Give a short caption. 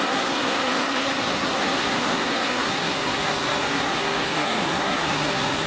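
Wood-Mizer LT40 Wide hydraulic portable sawmill running steadily while its head saws a timber.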